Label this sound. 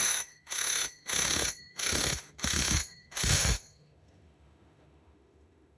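impact wrench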